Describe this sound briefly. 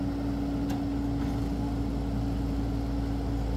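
Caterpillar excavator's diesel engine and hydraulics working under load, a deep rumble with a steady hum over it and a few light knocks.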